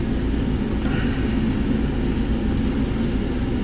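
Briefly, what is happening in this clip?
A steady low rumble of background noise, with a few faint, scattered clicks from a lock pick working the pins inside an ABS Avocet euro cylinder.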